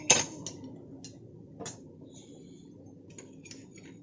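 Stainless steel kitchen utensils clinking: a spoon and small bowls knocking against a steel kadai and plate. There are two sharp clinks at the start, a few fainter ones over the next two seconds, and a small cluster near the end.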